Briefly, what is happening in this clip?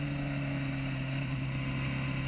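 Racing sport bike's engine heard from a camera mounted on the bike, with wind rush.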